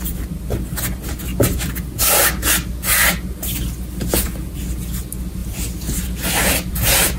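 Hands kneading and shaping a ball of yeast dough on a floured wooden board: faint soft rubbing and swishing strokes, a few louder ones in the middle and again near the end.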